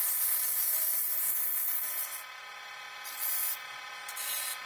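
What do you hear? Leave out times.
Wood lathe running with a steady motor whine while sandpaper is held against the spinning wooden spindle, adding a scratchy hiss that comes and goes as the paper is pressed on and lifted off.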